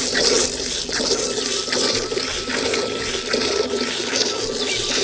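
Cow's milk squirted by hand from the teats into a steel pail of frothy milk: a hissing splash that pulses with each squeeze, about two squirts a second.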